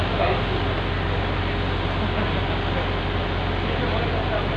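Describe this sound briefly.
Concrete pump truck's diesel engine running with a steady low drone.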